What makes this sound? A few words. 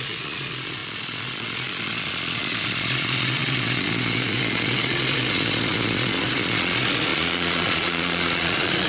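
motorcycle engine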